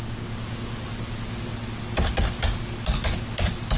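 Computer keyboard keys tapped in a quick run of about seven strokes, starting about halfway through, as a number is typed in. A low steady hum runs underneath.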